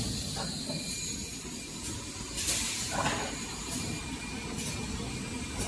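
Tissue-paper embossing and glue-lamination machine running, with a steady low rumble from its rollers and drive. There is a brief hiss about three seconds in.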